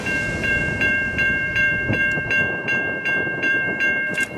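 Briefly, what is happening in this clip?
Two-car V/Line Sprinter diesel railcar set running past, its engines and wheels loud as it passes.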